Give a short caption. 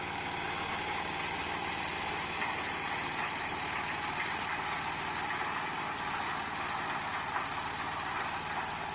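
Zubr 15 hp mini tractor's engine running steadily at constant speed while it pulls a rear-mounted rotary tiller through garden soil.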